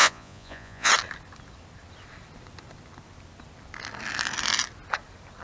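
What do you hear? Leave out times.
A handheld lighter being struck over and over, failing to light: about five sharp clicks spread through, with a few short rasping bursts in between.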